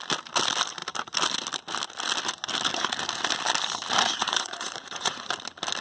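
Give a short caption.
Foil-lined plastic snack packet crinkling and crackling in the hands as it is twisted and torn open.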